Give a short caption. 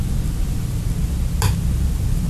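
Irregular sharp clicks of fingertips tapping on smartphone touchscreens.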